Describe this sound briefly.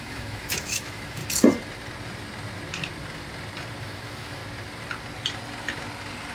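Pattern and sand-mould pieces being handled: scattered light clicks and knocks.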